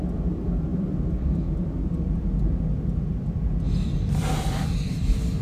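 Steady low rumble of room background noise, with a brief rustle about four seconds in.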